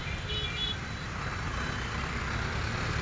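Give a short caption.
Heavy road traffic in a jam: car, truck and motorbike engines rumbling.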